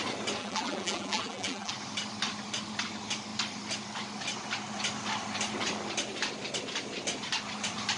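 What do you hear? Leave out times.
Small belt-driven rice and grain mill running.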